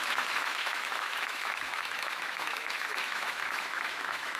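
Audience applauding: the dense, even clatter of many people clapping.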